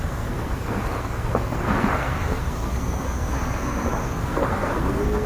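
Small waves washing softly on a gravel lakeshore, in faint swells, over a low steady wind rumble on the microphone. A brief faint call comes near the end.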